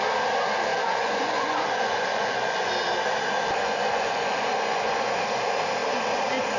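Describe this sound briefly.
Hair dryer blowing steadily on thermochromic slime, heating it so its colour fades to white.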